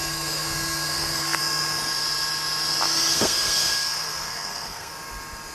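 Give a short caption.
A steady electric whine of several held tones from the powered-up electric RC buggy.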